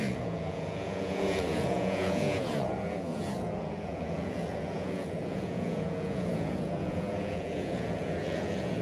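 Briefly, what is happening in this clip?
Racing 130cc automatic scooters running hard on a street circuit, several engines at once, their pitch rising and falling as they accelerate, brake for the corner and speed past.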